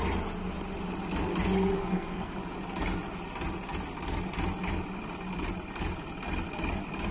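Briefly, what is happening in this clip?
Massey Ferguson 9000 diesel tractor engine running steadily with a fast, even beat while it pulls a spring-tine cultivator.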